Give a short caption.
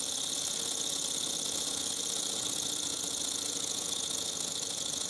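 Miniature hot-air Stirling engine running fast with a dense, high, rapid clatter from its piston and flywheel.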